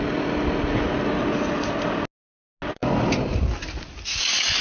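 Steady rushing noise of a coal forge under forced air, with a faint low hum, that cuts off abruptly about two seconds in. After a short silence, other workshop noise follows, with a hiss rising near the end.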